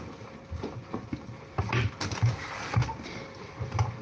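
Kitchen utensils being handled on a countertop: a handful of sharp knocks and clicks, most of them two to three seconds in.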